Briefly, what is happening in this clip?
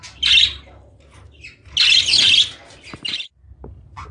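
Budgerigars chattering.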